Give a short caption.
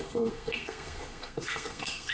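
Soft, wet eating sounds of fufu and okra soup being handled and chewed, with scattered small clicks and knocks of bowls.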